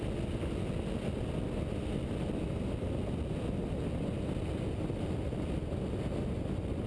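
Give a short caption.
Yamaha snowmobile engine running steadily at cruising speed, a single even engine note under heavy low rumble from wind on the microphone. No change in pitch or level throughout.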